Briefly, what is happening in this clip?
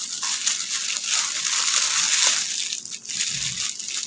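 Disposable plastic gloves crinkling while a small knife scrapes and slices along the ridged edges of adamant creeper (pirandai) stems, stripping off the fibrous corners. The sound is a continuous crackly rustle of many small scratches.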